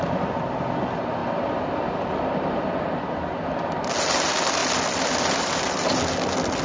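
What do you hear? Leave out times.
A moving car heard from inside the cabin.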